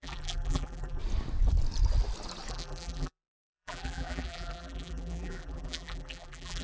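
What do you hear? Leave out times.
Liquid leaf extract poured from a plastic mug into a plastic jerrycan, trickling and splashing unevenly, with the low knocks of plastic being handled.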